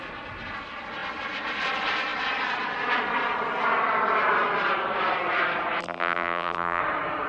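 Small gas turbine engine of a Boomerang RC jet in flight: a steady jet whine and rush that grows louder as the plane comes closer, loudest a little past the middle, then easing slightly.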